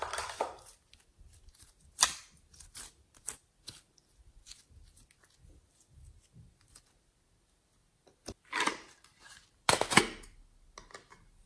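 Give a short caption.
Hard plastic being handled and pried apart: highlighter markers and a small plastic box clicking, cracking and snapping. There are a few sharp clicks.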